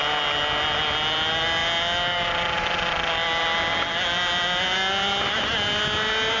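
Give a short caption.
IAME X30 125cc two-stroke single-cylinder kart engine at race pace, its pitch dropping each time the kart slows for a corner and climbing again as it accelerates out.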